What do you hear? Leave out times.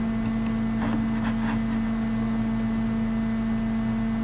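Steady electrical hum picked up by the microphone chain, a strong low tone with fainter overtones, with a few faint clicks now and then.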